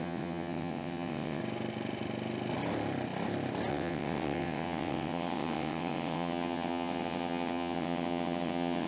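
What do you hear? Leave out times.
Earthquake Versa tiller's 99cc Viper single-cylinder engine running after carburetor repair.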